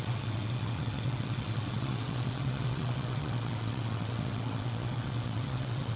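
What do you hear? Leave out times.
Steady low rumble of outdoor background noise, like distant traffic or machinery.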